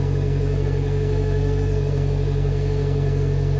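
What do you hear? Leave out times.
Polaris Slingshot's engine idling steadily, an even low hum that holds the same pitch throughout.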